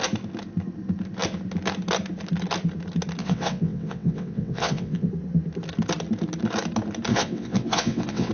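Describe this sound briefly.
Plastic 3x3 Rubik's cube being turned by hand: scattered clicks of single layer turns.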